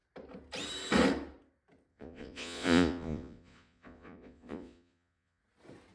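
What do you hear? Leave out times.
Cordless drill-driver driving in the screws that hold the plastic cover of an electrical distribution board.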